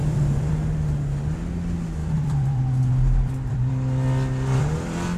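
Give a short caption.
Volkswagen Scirocco GT24 race car's turbocharged four-cylinder engine heard from inside the cockpit. It pulls hard through upshifts from third to sixth gear, the note climbing and stepping down with each shift.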